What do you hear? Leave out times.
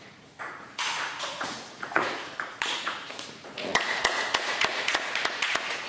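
Table tennis rally: a celluloid ping-pong ball clicking off paddles and bouncing on the table in quick succession.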